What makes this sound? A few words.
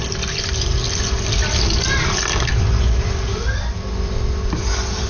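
pouring water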